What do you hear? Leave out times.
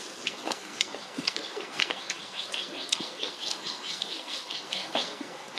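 Small birds chirping.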